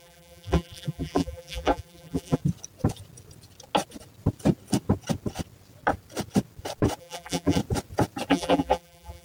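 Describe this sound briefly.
Kitchen knife chopping a red bell pepper on a wooden cutting board.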